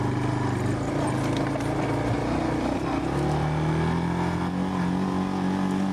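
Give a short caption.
A vehicle's engine running as it drives along a rough farm track, its pitch dropping and rising several times as it slows and speeds up.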